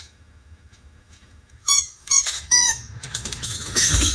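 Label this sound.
dog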